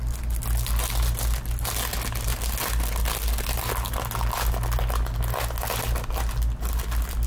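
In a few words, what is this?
packaging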